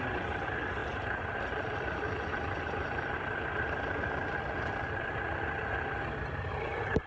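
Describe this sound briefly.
Ceiling fan motor running steadily at high speed, a hum with a faint high whine, its bearings wanting a little attention.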